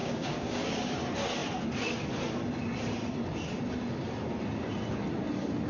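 Open high-sided freight wagons of a slow freight train rolling past close by: a steady rumble of steel wheels on rail, broken by irregular clacks as the wheels cross rail joints.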